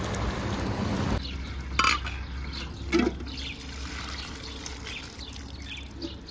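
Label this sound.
water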